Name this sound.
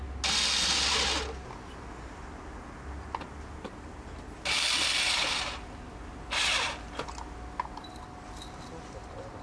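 power drill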